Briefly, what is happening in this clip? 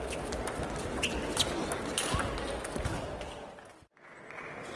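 Table tennis ball ticking sharply off the bats and the table during a rally, the hits coming in quick, uneven succession over a background of voices in a large hall.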